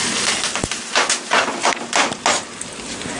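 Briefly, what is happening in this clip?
Hot tempering oil with curry leaves and green chillies sizzling as it is poured from a small kadai into aviyal, with a run of sharp clicks and taps as the pan is scraped out with a spatula against the pressure cooker's rim.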